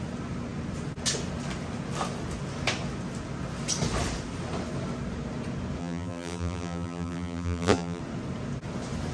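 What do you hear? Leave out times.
Cardboard shipping crate and plastic packaging being handled: scattered knocks, scrapes and rustles.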